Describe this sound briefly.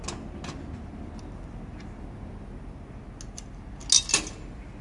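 Metal clicks from the push release button and coin-slot mechanism on top of a Mike Munves Mercury Athletic Scale strength tester worked by hand: a few light clicks.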